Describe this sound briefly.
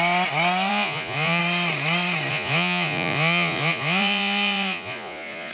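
Stihl petrol chainsaw cutting into a tree trunk, its engine pitch dipping and rising again and again as the chain bites and frees.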